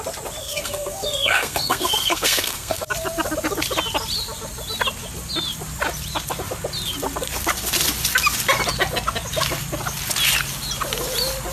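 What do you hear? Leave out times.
Chickens clucking on and off, with a few louder sharp sounds standing out.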